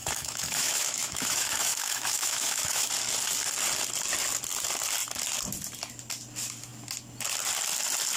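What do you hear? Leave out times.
Thin clear plastic packaging bags crinkling and rustling as hands handle and open them.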